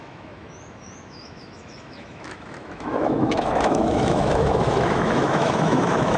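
Skateboard wheels rolling loudly over smooth pavement as the skater pushes and rides, with a few sharp clacks of the board. This starts suddenly about two and a half seconds in. Before it there is quiet street background with a few high bird chirps.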